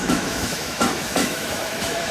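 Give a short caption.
JR Yokohama Line E233-series electric train accelerating away: its traction motors give a rising whine while the wheels click over the rail joints in a steady rhythm.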